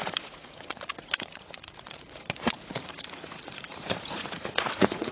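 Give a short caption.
Crampons and ice axes biting into snow and ice at close range: irregular crunches and sharp clicks as the climber kicks and swings upward.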